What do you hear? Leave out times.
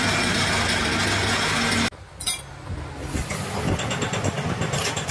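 Metal lathe running as it cuts a steel bar, a steady machine noise.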